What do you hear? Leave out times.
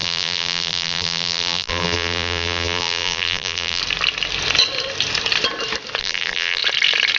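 Sliced onions frying in hot oil in a metal pot, sizzling steadily, with a steel spoon scraping and clicking against the pot as they are stirred.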